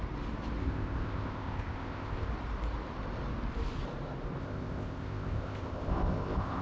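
Steady city background of traffic rumble, with wind buffeting the microphone.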